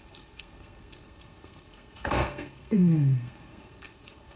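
A single sharp, loud snap about two seconds in, followed at once by a short, falling vocal grunt from a man.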